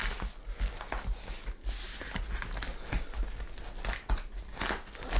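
Taped paper packaging being pulled open and crumpled by hand: irregular crinkling and tearing rustles.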